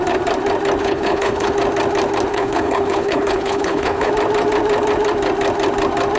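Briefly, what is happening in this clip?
Electric sewing machine running steadily, its needle stitching through cloth in a fast, even rhythm over a motor whine.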